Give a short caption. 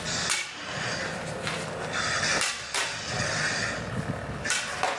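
Combat lightsaber blades clacking against each other in sparring: a handful of sharp strikes at irregular intervals, two of them in quick pairs, over a steady hiss.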